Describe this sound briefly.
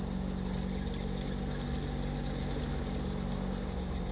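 Polaris RZR XP1000 side-by-side engine running steadily while cruising on a gravel road.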